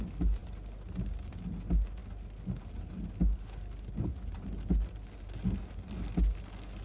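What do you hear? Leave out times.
Heavy thunderstorm rain falling steadily.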